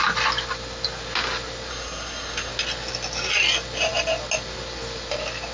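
Metal spoon stirring in a small plastic bowl of orange glaze for a moment, then faint scattered clicks and light clinks of the spoon against the bowl as honey is spooned in.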